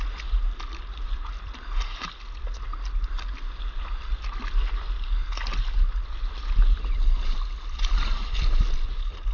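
Water rushing and splashing along the hull of a surfboard as it glides on a wave, with a constant low rumble on the board-mounted camera's microphone.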